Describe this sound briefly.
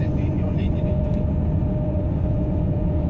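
Heavy truck's diesel engine and road noise heard inside the cab while cruising at steady highway speed: a constant low rumble with a steady drone.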